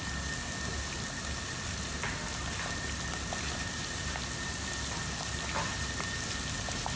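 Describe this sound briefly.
Pot of fish soup at a rolling boil: steady bubbling with scattered small pops over a low steady rumble, plus a faint steady high tone.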